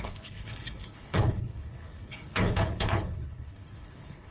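Stock plastic coolant header tank being pulled free of its mounts and knocking against the engine bay: one heavy thump, then about a second later three quick knocks in a row.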